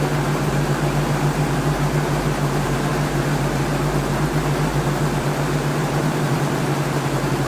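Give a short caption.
Steady mechanical hum: a constant low tone with fainter higher tones over a hiss, unchanging in pitch or level.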